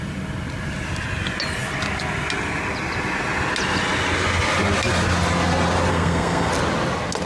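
A motor vehicle passing, its noise swelling and fading over a steady low hum, with a handful of sharp clicks from the screwdriver and spring being worked in the open clutch mechanism of an elebia unit; the loudest click comes near the end.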